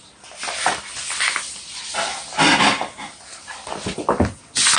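Soft, irregular rustles of a picture book's paper pages being turned and the book handled, with the loudest rustle near the end.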